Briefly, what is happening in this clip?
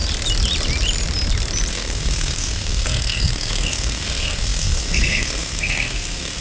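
Open-country ambience: a steady low rumble and hiss.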